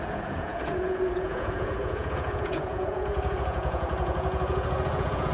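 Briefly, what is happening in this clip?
Motorcycle engine running while riding, heard from the rider's seat with road and wind noise.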